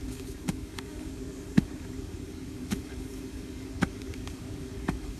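Hand digging tool stabbing into soil, five sharp knocks about a second apart, over a faint low steady hum.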